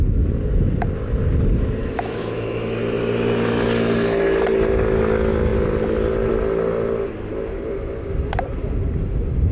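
A passing motor vehicle's engine hums, growing louder to a peak about four to five seconds in and cutting off about seven seconds in, over a low wind rumble on the microphone. Short sharp clicks come about once a second.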